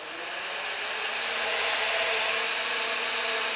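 Small battery-powered pet nail grinder's electric motor running with a plastic propeller on its shaft: a steady whir with a thin high whine, coming up to speed in the first moment.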